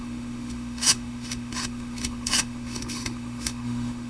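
Hand tool working a small plastic model part, the fan belt and pulleys of a 1/25 scale engine: short, irregular scrapes and clicks, the sharpest about a second in.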